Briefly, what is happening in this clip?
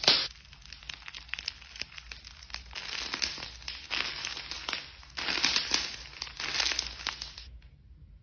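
Hands squeezing, poking and kneading thick slime, some of it mixed with beads, with close-up sticky crackling.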